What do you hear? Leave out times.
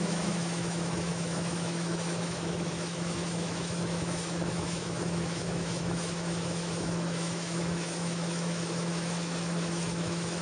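Jet ski engine running at a steady cruising speed, a constant low drone over the rush of water and wind.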